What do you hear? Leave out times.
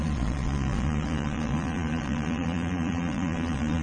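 JCB JS160LC tracked excavator's diesel engine running steadily while the upper body slews round and the boom and bucket are moved.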